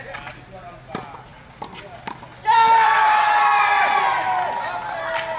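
A few sharp tennis racket strikes on the ball. About two and a half seconds in, a loud, drawn-out shout of several voices cheering starts suddenly and slowly falls in pitch as the match-winning point is taken.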